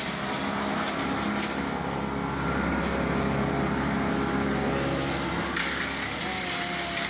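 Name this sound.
chainsaw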